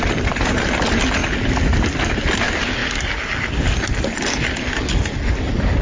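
Trek Fuel EX 7 full-suspension mountain bike ridden along dirt singletrack: a steady rumble of wind on the microphone with tyres rolling over dirt and rocks, and many scattered clicks and rattles from the bike.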